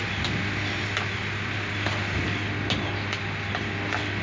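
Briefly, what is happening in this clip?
Metal spoon tapping and scraping against a plate.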